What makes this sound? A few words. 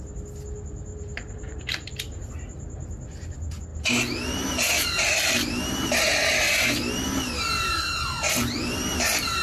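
pressure washer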